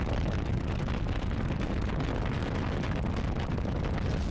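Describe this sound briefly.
Recorded Saturn V launch roar played over a theater sound system: a very loud, steady, deep rumble with no let-up.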